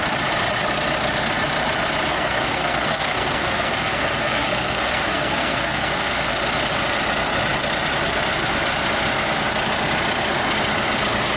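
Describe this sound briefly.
2019 John Deere 5125ML tractor's diesel engine idling steadily.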